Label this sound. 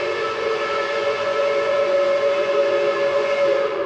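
train whistle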